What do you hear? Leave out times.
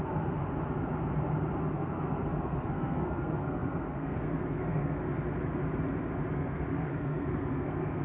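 Steady cabin noise of a Boeing 737 MAX 8 at cruise: a constant deep rush of airflow and engine drone, heard from a window seat beside the CFM LEAP-1B engine. Its tone shifts slightly a few times.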